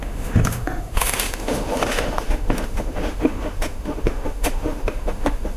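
Close-miked biting into and chewing flaky baked pastry, its crisp layers crackling in short, sharp crunches several times a second. A single louder knock about half a second in.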